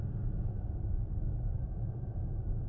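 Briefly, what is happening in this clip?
Motorcycle engine running steadily at riding speed, with road and wind noise.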